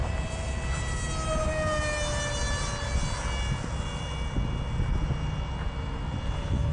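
Electric motor and propeller of a 4-foot RC flying wing, about 700 W on a 4S LiPo, whining at full power as it flies past, its pitch falling as it goes by about one to two seconds in, then holding steady. Wind rumbles on the microphone underneath.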